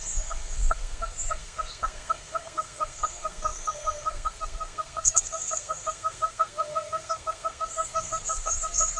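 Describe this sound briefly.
Southern red-billed hornbill calling.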